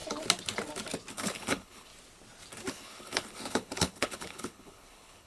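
Cat's claws raking a corrugated cardboard scratcher: quick, dry scratching strokes for about two seconds, a short pause, then a second run of strokes before it stops.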